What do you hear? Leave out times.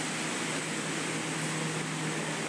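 Steady machinery drone from a working sugar mill: a constant low hum under an even rushing noise, unchanging throughout.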